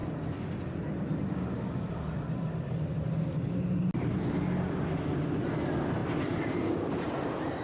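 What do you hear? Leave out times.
Air Force One, a Rocky Mountain Construction roller coaster.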